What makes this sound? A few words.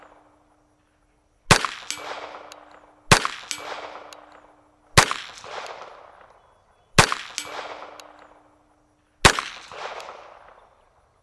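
pistol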